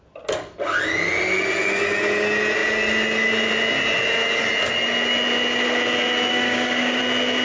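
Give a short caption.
Electric mixer running on high, its beaters whipping a runny egg, oil and spice mixture in a steel bowl.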